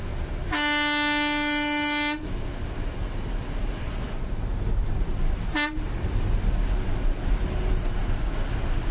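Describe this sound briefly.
Steady engine and road noise inside an intercity bus cabin at highway speed.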